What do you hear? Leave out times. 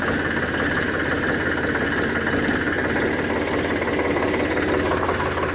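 An engine idling at a steady, even pace, with a low hum and no revving.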